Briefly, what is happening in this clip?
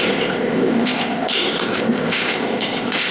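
Spanner turning the centre bolt of a gear puller clamped on a motorcycle crankshaft, drawing the gear off the shaft: irregular light metallic clinks and ticks, about a dozen scattered through.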